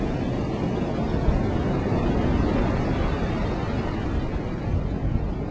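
Steady rush of surf on a beach, an even low rumbling noise with no distinct events.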